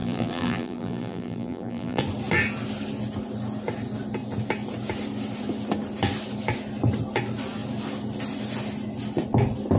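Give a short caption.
A spatula stirring and folding thick bread dough in a stainless steel mixing bowl.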